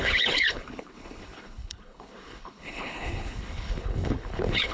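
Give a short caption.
An angler grunting and straining as he winds a jigging reel against a hooked fish, over a low rumble on the boat.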